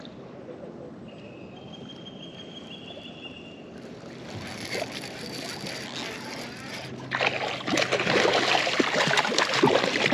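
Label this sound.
kayak paddle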